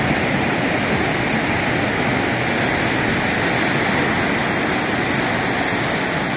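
Ocean surf washing steadily onto a sandy beach, a continuous hiss of small breaking waves.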